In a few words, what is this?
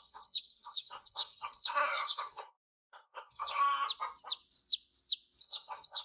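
chicken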